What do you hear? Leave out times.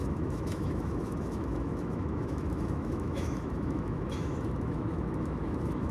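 Steady cabin noise of an Airbus A320 in flight: a low, even rush of airflow and engines. A few faint short ticks sound over it.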